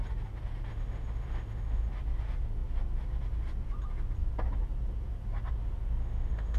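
Cloth rag rubbing along a suspension fork tube as it is wiped clean, with a few light clicks and knocks, over a steady low hum.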